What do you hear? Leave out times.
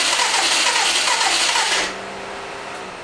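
The starter motor cranks the Subaru WRX STI's flat-four engine over and over without it firing.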